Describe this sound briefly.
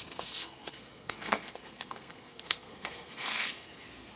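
Trading cards and plastic card sleeves being handled.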